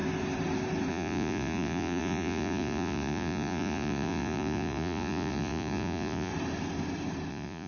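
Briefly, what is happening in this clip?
Fieldking combine harvester running steadily as it cuts ripe rice: an even engine and machinery drone with a constant hum.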